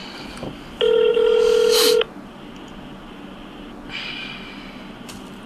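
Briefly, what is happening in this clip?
Telephone ringback tone heard through a phone's speaker.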